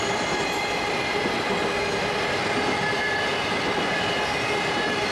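Union Pacific intermodal double-stack container train rolling past at speed: a steady, loud rush of wheels on rail, with several thin, steady high wheel-squeal tones over it.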